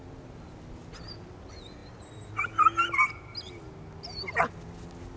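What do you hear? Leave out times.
Young Belgian Malinois whining and yelping.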